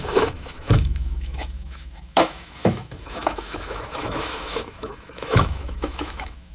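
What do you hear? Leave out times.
Cardboard trading-card box being handled: the inner box slides out of its sleeve and plastic-wrapped booster packs are lifted out. There are scattered rustles, scrapes and several sharp knocks of cardboard.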